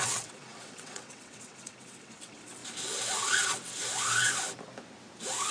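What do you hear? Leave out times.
Paracord pulled through a tight weave wrapped on a Type 81M underfolder stock, with a rasping, zipper-like rub. There are four separate pulls, each rising in pitch as the cord runs through.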